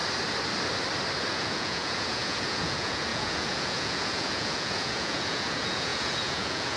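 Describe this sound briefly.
Saptakoshi River in flood surging through the Koshi Barrage: a steady, dense roar of rushing, churning water.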